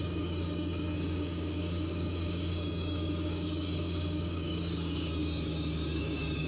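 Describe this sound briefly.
Yakovlev Yak-42D's Lotarev D-36 turbofan engines, heard inside the cabin, running steadily at idle with a whine of several tones over a low hum.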